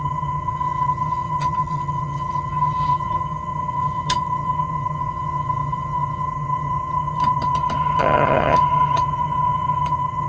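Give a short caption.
Steady 1 kHz test tone from a signal generator, received and demodulated by a Skiptech TI4000FM FM CB radio and heard through its speaker, with a low hum underneath. The repairer takes its sound as a sign that the FM detector is out of alignment.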